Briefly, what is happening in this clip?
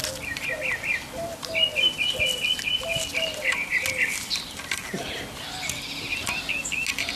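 Birds calling in the background.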